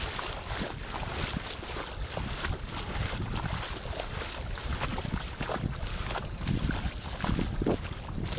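Footsteps splashing through shallow seawater over sand, with wind buffeting the microphone.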